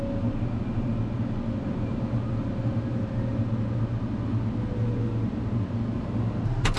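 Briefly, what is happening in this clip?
Tractor engine running, heard from inside the cab, with a steady low hum.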